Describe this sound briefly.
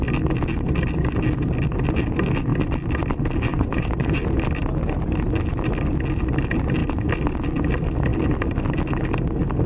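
Handcycle riding along a road: a steady rumble of road and wind noise on the mounted camera's microphone, with many small rattles and knocks from the mount and frame.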